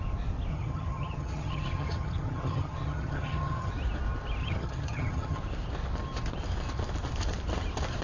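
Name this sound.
footsteps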